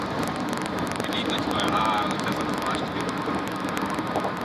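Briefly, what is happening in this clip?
Steady road and engine noise inside a car's cabin while it drives at highway speed, with a faint steady whine running through it.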